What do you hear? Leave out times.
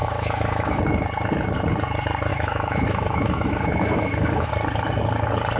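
Wind buffeting the microphone on a moving motorcycle, with the engine's steady low drone underneath.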